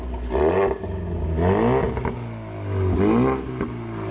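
2019 Ford Mustang EcoBoost's turbocharged 2.3-litre four-cylinder heard through its active valve exhaust in sport mode, revved three times, each rev rising and falling back, with a little pop to it.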